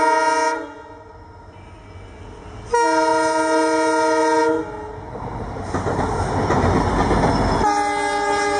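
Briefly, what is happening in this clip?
Horn of a WDG-4 (EMD GT46MAC) diesel locomotive sounding repeatedly.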